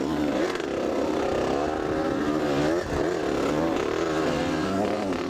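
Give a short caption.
Two-stroke Kawasaki KX dirt bike engine being ridden, revving up and dropping back again and again as the throttle opens and closes.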